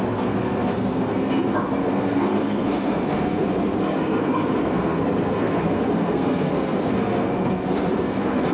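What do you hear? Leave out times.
Tosaden Kotsu 700-series tram heard from inside the car, pulling away and gathering speed.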